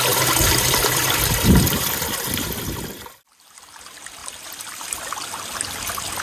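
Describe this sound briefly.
Water trickling and running, as in a small stream.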